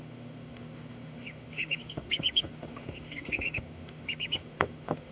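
Two-day-old duckling peeping: short high-pitched peeps in quick runs of three or four, starting about one and a half seconds in. A few sharp knocks come near the end, over a steady low hum.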